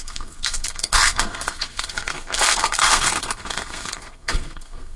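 Foil wrapper of a 2017 Panini Prizm football card pack being torn open and crinkled by hand, in a few uneven rips, the loudest about a second in and again around two and a half seconds in.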